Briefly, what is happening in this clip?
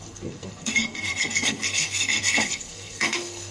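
Coriander vadi pieces sizzling in oil on an iron tawa, in spells, as a metal fork turns them.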